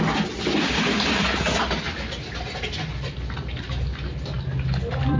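Piglets feeding at a trough, snuffling and munching rice with a soft, wet smacking, busiest in the first two seconds. A short piglet grunt near the end.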